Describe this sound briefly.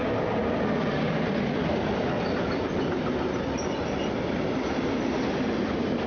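A long freight train of covered wagons passing close by.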